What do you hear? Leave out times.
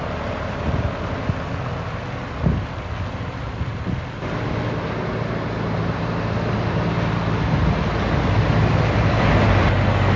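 Scania R420 truck's six-cylinder diesel engine idling steadily, with a few brief hisses.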